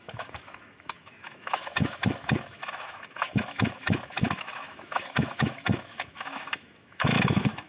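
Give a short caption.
Stihl MS 382 two-stroke chainsaw being pull-started over and over, its recoil starter cranking the engine in stretches of quick knocks.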